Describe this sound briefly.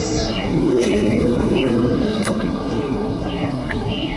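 Small birds chirping in short, quick downward notes, over a steady rushing background noise.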